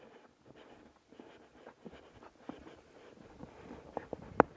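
Hikers' footsteps on a wooden plank boardwalk: soft and irregular at first, then a few sharp knocks on the planks near the end.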